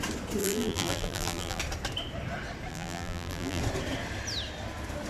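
Domestic pigeons cooing softly, with a short high falling chirp near the end.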